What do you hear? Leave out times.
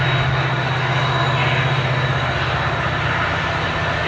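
Norfolk Southern diesel-electric freight locomotives running past with a steady, deep engine drone.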